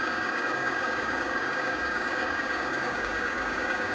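ASTM G77 pin-on-ring wear-test machine running: its motor spinning the ring against the test pin, with a steady high-pitched whine over a low hum. The lubricant under test is failing badly, and the ring is wearing metal off the pin.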